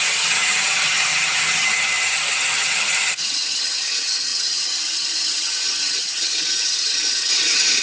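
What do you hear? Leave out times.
Handheld angle grinder grinding steel, a steady grinding noise strong in the high range.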